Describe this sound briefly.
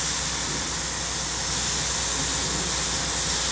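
Compressed-air paint spray gun hissing steadily as it sprays paint.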